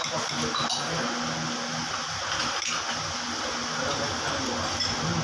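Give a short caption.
Metal fork and spoon clinking and scraping against a plate in scattered light taps while eating, over a steady background hiss.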